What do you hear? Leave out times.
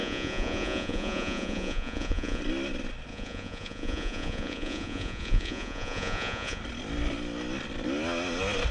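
Off-road dirt bike engine revving up and down over and over as the throttle is opened and closed, with clattering knocks from the bike over the rough trail.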